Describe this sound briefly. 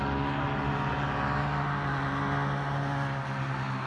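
Vehicle engines running steadily at an even pitch.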